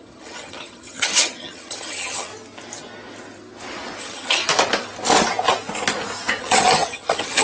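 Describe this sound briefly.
Metal tools and fittings clinking, clattering and knocking against each other and against an aluminium tool case as it is rummaged through.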